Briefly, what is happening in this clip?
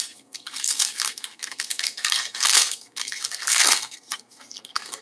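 Plastic trading-card pack wrapper crinkling and rustling as it is handled and opened, in a run of irregular short rustles.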